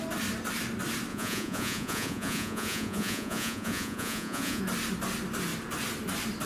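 Rhythmic scrubbing at a kitchen sink, a steady back-and-forth rasp of about four strokes a second.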